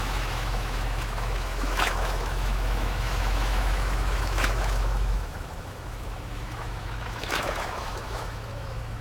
Bali, New Taipei City - Tidal sound
New Taipei City, Bali District, 左岸八里碼頭